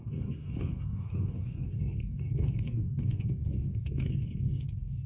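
A car driving, heard from inside the cabin: a steady low rumble of engine and tyres, with scattered light knocks and rattles.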